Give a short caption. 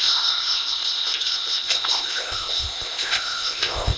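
Insect chorus.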